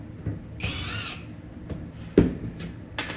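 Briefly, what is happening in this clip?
Cordless drill-driver running in three short bursts as it backs screws out of the cabinet's wooden back door.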